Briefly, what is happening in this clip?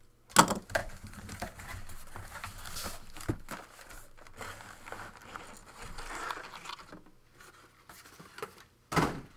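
A cardboard shipping case being torn open and boxes of trading cards being pulled out and set down: tearing and crinkling of cardboard with scraping and knocks of boxes.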